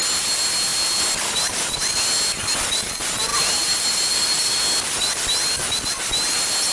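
Electric angle grinder with a thin cut-off disc cutting notches into thin galvanized light-steel channel, a loud, steady grinding hiss over the motor's high whine. The whine drops each time the disc bites into the steel and climbs back as it is lifted between cuts, several times over.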